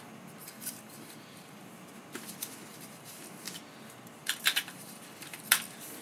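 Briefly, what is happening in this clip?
Small sharp clicks and light handling clatter from a titanium Minolta TC-1 compact film camera as its back door is opened and a 35 mm film cassette is set into the film chamber.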